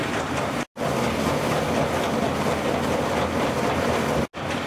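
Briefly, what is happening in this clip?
Grape-processing machinery at vintage, a crusher-destemmer handling grapes, running with a steady mechanical rattle and a low hum.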